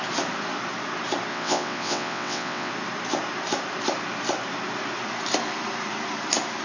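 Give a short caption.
Kitchen knife chopping thin green stalks on a plastic cutting board.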